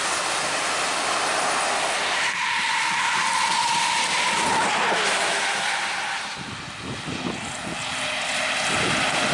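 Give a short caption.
Double-decker bus passing along a concrete guided busway.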